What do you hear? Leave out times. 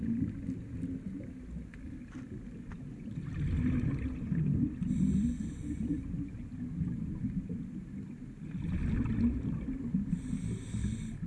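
Scuba diver's breathing through a regulator, heard underwater: a brief high hiss on each inhale.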